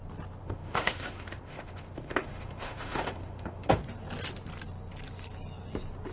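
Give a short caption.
Foil trading-card pack wrappers being torn and crinkled, with irregular sharp crackles and taps from the handling.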